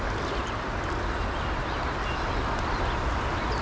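Steady rush of water in a fast, rocky stream, unchanging in level, with faint chirps over it.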